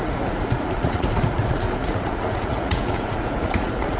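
Typing on a computer keyboard: a run of faint, irregular keystrokes, one of them a little louder about three seconds in.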